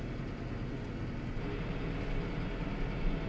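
Tractor engine running steadily, heard from inside the cab as a low hum. Near the end it turns abruptly louder and rougher as the sound switches to the tractor heard from outside.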